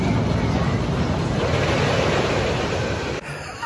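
Wind rushing over the microphone and the rumble of the Eejanaika roller coaster train running on its track, heard from on board this S&S 4th Dimension coaster. The noise cuts off abruptly about three and a half seconds in, and a high, excited voice follows near the end.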